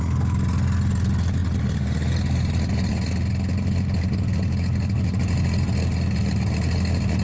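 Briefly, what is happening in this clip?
GTA Spano supercar's V10 engine idling steadily close up, a loud low note that holds even with no revving.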